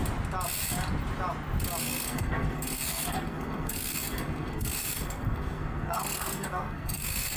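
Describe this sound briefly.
Manual chain hoist (chain block) being worked.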